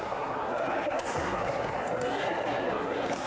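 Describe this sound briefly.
Babble of many voices in a large indoor sports hall, with frequent sharp clicks of badminton rackets striking shuttlecocks and a few low thuds.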